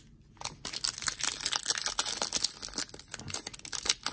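Shiny plastic trading-card booster pack crinkling and crackling as it is handled and torn open at the top, starting about a second in.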